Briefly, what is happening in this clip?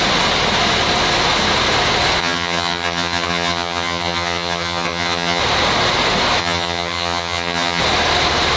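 Diesel railcar idling at a station platform: a steady engine drone with a thin high whine over it, unchanging throughout.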